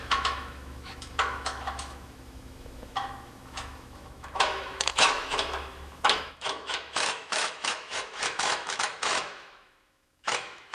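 Hand ratchet clicking in quick even strokes, about four a second, as the bolt holding a bump stop to its frame bracket is run down, after some clinks and knocks of the parts being set in place.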